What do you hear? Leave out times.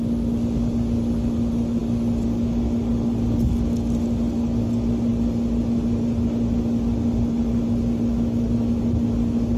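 Steady machine hum with one strong, even pitch over a low rumble.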